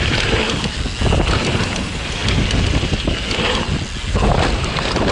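Wind rushing over an action camera's microphone as a mountain bike rolls down a dirt trail, with scattered knocks and rattles from the bike over the ground, louder about half a second in and again near the end.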